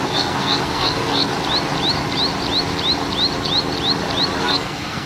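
Steady hum of a boat engine under a rapid, regular series of short, high, rising chirps, about three to four a second; both fade near the end.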